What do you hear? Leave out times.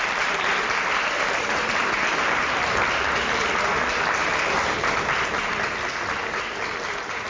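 Concert audience applauding steadily just after the final chord of a string orchestra piece.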